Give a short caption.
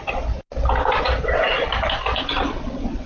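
Keystrokes on a computer keyboard typing code in quick, uneven runs.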